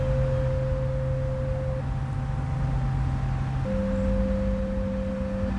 Cologne, Skulpturenpark, Deutschland - What every gardener knows
"What every gardener knows" is an outdoor audio installation of Susan Hiller in the Skulpurenpark Koeln. Strong traffic noise in the background